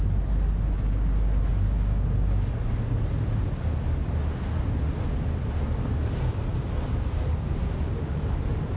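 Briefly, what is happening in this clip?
Wind buffeting the microphone over a steady rush of noise.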